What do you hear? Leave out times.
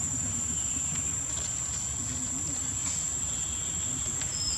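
Insects in the forest keeping up a steady, unbroken high-pitched drone.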